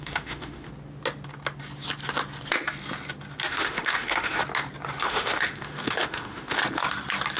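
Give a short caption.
Clear plastic blister packaging of a padlock being pulled and torn open by hand.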